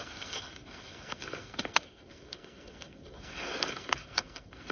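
Rustling and handling of camping gear, with scattered small clicks and one sharp click about two seconds in.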